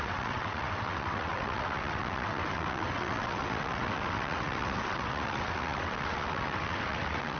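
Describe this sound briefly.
Lufthansa Airbus A320neo jet airliner on final approach, its Pratt & Whitney geared turbofan engines giving a steady rushing jet noise at near-constant loudness.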